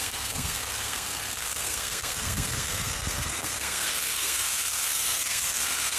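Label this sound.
frying food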